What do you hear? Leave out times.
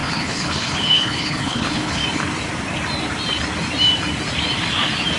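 Male Eurasian bullfinch singing.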